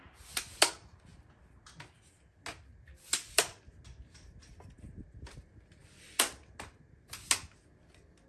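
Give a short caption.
A carbon tripod being unfolded and set up, its leg locks and head clicking and knocking, among sharp gunshots from other shooters on the range. There are about eight cracks at uneven spacing.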